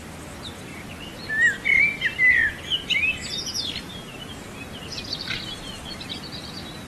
The Long Man of Wilmington, South Downs, UK - The Long Man of Wilmington Dawn Chorus